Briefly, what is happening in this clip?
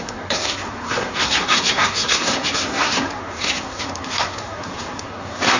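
Spaghetti being tossed and stirred in a frying pan with silicone-tipped tongs: rubbing and scraping with sharp knocks of the tongs against the pan.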